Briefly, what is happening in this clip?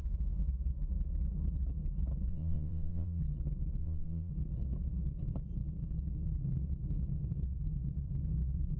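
Steady low rumble of wind buffeting and road vibration picked up by a bicycle-mounted camera.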